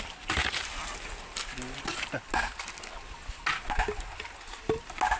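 Hard wooden knocks: a heavy log pounded down onto wooden stakes set in a stump, several separate strikes at uneven intervals, the loudest about four seconds in.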